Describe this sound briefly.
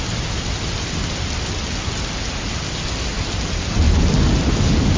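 Steady rain with low rolling thunder.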